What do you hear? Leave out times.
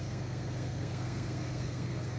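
Steady low hum and rumble inside the passenger cabin of a 3100 class hybrid diesel railcar travelling between stations.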